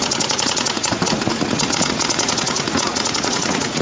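Paintball markers firing in a rapid, steady stream of sharp pops, many shots a second.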